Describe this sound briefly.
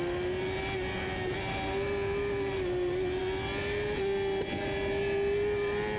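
Onboard sound of a 600cc sportbike engine at full race pace, its pitch climbing through the revs and stepping down at gear changes.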